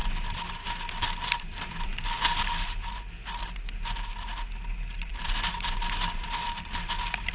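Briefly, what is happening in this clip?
Off-road vehicle driving slowly over rock and sand, heard from a camera on its hood.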